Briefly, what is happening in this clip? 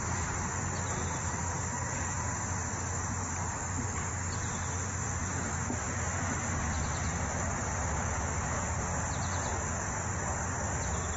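Steady high-pitched insect chorus.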